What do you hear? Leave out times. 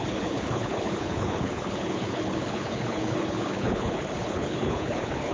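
Heavy engine of the Coast Guard tender Snell running steadily with a constant hum while its crane lifts a load.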